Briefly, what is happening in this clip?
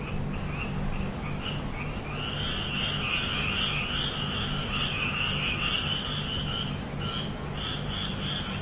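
Night-time chorus of trilling insects, in long high-pitched bursts that stop and start.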